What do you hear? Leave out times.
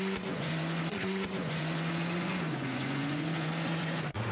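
Turbocharged Nissan D21 Hardbody pickup doing a burnout on a welded rear differential: the engine held at high, steady revs while both rear tyres spin with a hiss of tyre squeal.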